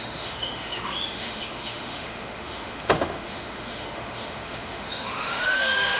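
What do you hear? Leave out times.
Birds chirping in the background.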